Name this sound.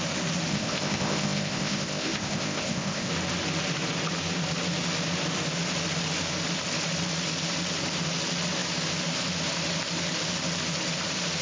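machine hum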